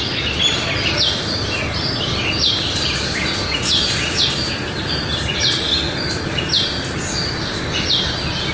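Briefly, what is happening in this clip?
Many short, high bird chirps over a steady background noise.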